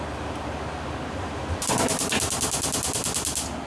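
Gas hob's electric igniter clicking rapidly, about a dozen clicks a second for nearly two seconds as the burner is turned on and lights. A low knock of the control knob comes just before the clicks start.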